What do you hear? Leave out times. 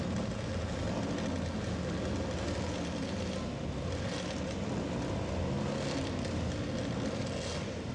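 Old racing engines running loudly and continuously, their pitch wavering.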